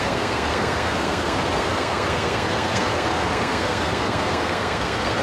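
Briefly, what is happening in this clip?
Steady rushing of river rapids.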